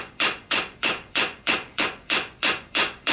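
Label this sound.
hammer on anvil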